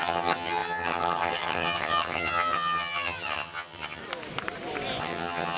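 Players and onlookers shouting across an open rugby pitch, several voices overlapping, with one long call falling in pitch about two and a half seconds in.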